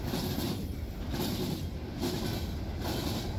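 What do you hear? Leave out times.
Freight cars of a manifest train rolling past close by: a loud, steady rumble of steel wheels on rail with evenly repeating clicks as the wheels cross rail joints.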